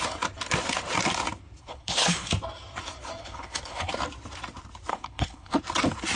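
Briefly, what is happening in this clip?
Foil trading-card packs and a cardboard box being handled: irregular crinkling and rustling with scattered light taps as packs are lifted out of the box.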